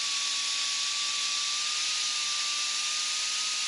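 Small right-angle grinder with a sanding disc running steadily against a brake pad's friction surface, a high, even whine over a loud hiss. It is scuffing the glaze and grooves off a worn pad so it can bed in again with a fresh surface.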